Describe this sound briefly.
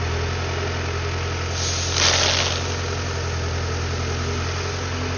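Diesel engine of heavy machinery running steadily with a deep, even hum.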